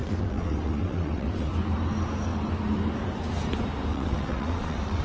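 Steady low rumble of a running motor vehicle, with no clear changes.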